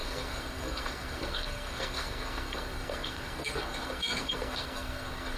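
A few light clicks of a knife and fork against a ceramic plate, the sharpest about three and a half seconds in, over a faint steady hum.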